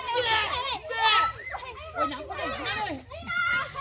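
A group of young girls shouting and cheering together, several high-pitched voices overlapping without a break.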